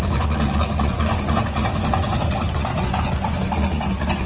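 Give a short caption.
Turbocharged engine of a Chevrolet Silverado pickup running under load on a chassis dyno during a tuning pull.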